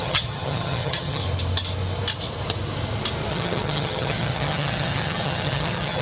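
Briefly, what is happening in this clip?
Sharp, irregular clinks and knocks of cooking utensils at a noodle stall.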